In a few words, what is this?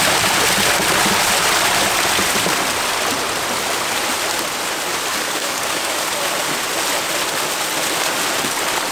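water gushing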